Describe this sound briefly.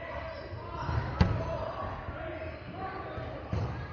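Dodgeballs bouncing and smacking in an echoing gymnasium.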